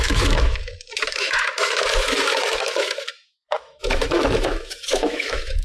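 Cardboard box and plastic packaging crackling and scraping as a toy is slid out and handled. It comes in two stretches, with a brief pause a little past halfway.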